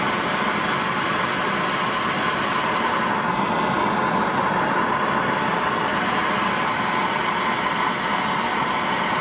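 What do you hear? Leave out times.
Handheld gas torch flame hissing steadily as it heats an aluminum tank for brazing with aluminum rod.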